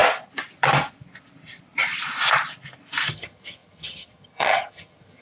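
Handling of a hockey-card tin as it is opened: a few sharp clicks and knocks, with a short rustling scrape about one and a half seconds in, as the lid comes off and the inner tray is slid out.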